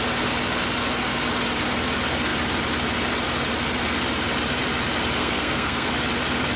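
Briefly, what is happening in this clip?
Packard Merlin V-1650-7 V12 of a P-51D Mustang climbing away after takeoff, heard from the ground, its engine note wavering in level.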